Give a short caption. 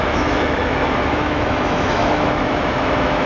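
Steady machinery hum and rumble filling a large industrial hall, with a constant low tone, during crane handling of a heavy detector module.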